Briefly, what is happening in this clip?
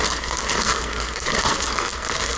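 Shopping bag crinkling and rustling as it is opened and the clothes inside are handled, with a few sharper crackles along the way.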